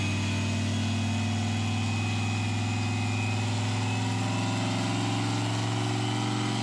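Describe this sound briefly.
Single-turbo junkyard V8 in a Corvette running on a chassis dyno. It holds a steady low speed.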